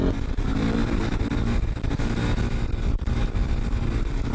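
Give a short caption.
KTM 450 supermoto's single-cylinder four-stroke engine running under way, with wind rushing past a helmet-mounted microphone.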